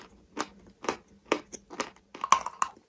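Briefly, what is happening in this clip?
Close-miked biting and chewing of hard white chalk cubes: a run of sharp, dry crunches, one after another.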